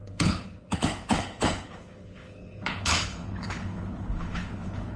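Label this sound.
spoon stirring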